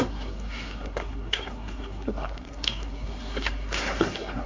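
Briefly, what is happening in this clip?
Close-miked eating of fish curry, fried fish and rice by hand: wet chewing and biting with many small, irregular clicks, and a few louder mouthfuls.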